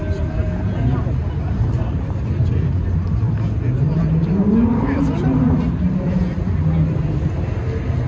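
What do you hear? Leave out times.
Outdoor city street noise: a steady low traffic rumble with distant voices.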